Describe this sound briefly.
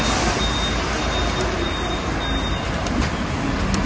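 Hong Kong double-decker tram running along the street: a steady rumble and rattle of the tram in motion.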